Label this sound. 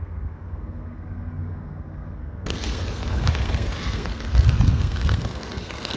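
rain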